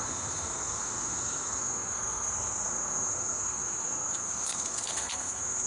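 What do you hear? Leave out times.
Insects holding a steady, unbroken high-pitched buzz.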